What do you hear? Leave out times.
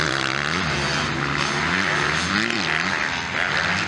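Several 250cc motocross bikes racing, their engines revving up and falling back again and again as they accelerate out of corners and shift gears.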